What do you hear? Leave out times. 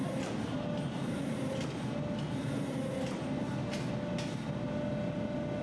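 Steady, loud machinery noise with a wavering hum and a few faint clicks, from a ram-type forging machine running while glowing steel is worked under its ball-shaped die.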